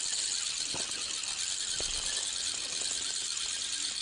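Spinning reel being cranked steadily to wind in a hooked fish, a continuous high whirring hiss with a couple of faint clicks.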